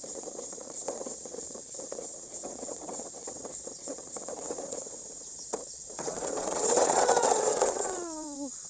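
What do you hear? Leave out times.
Plastic toy dump truck's wheels rolling over rough, cracked pavement: a steady scraping rumble with many small clicks. Insects trill steadily in the background.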